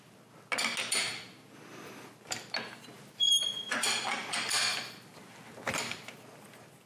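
Camlock key turning the cam locks on the spindle nose of a Monarch Series 60 lathe to release the chuck: a series of sharp metallic clicks and clunks, with a short metallic ring about three and a half seconds in.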